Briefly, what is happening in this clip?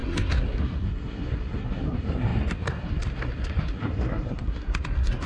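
Wind buffeting the mountain bike's onboard camera microphone as it rides rocky singletrack, with the tyres running over loose dirt and stones and frequent sharp clicks and rattles from the bike over the bumps.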